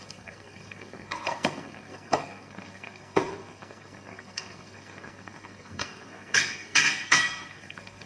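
Broth simmering steadily in a wok over a gas burner, under a series of sharp knocks and clatters from plastic containers and lids being handled on the counter. The loudest clatters come in a quick cluster about six and a half seconds in.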